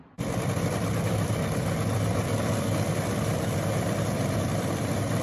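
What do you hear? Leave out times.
Nitro-burning drag car engines. First a pass fading away down the track.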